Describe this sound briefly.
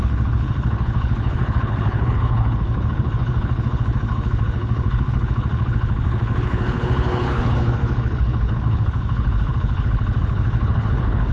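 Small 125cc single-cylinder engine of an Archive Motor AM60 cafe racer idling steadily while the bike stands still, with a few brief swells in its note.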